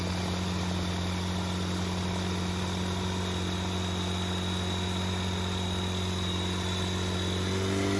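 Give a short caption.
Rotax 912iS fuel-injected flat-four aircraft engine and its propeller running on the ground at idle.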